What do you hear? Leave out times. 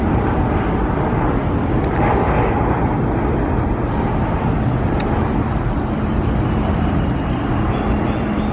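Steady outdoor background rumble and hiss, like distant traffic, with a few faint high thin tones drifting over it.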